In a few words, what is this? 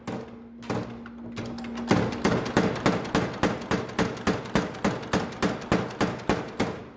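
power hammer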